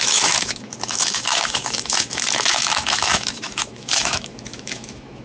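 Foil wrapper of a Pokémon trading-card booster pack being torn open and crinkled by hand, in quick irregular crackles that stop about four and a half seconds in.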